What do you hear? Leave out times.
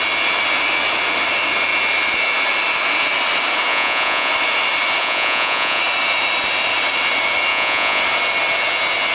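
Jet engines of a large high-wing transport aircraft running as it taxis, a steady whine with several high tones over a hiss.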